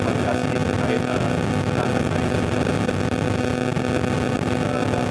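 Steady loud droning noise with a low constant hum, like running machinery.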